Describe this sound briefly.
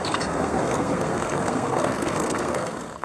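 Water from a backpacking cook pot poured into a collapsible silicone cup.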